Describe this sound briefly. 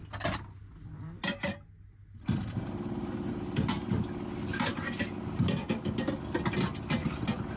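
Water running from a camper van's sink tap with a small electric water pump humming, in two runs.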